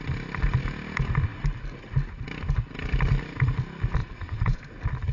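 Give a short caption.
Enduro motorcycle engine running at changing throttle on a rough, rocky downhill trail, heard from the bike itself, with its loudness jumping up and down over the bumps.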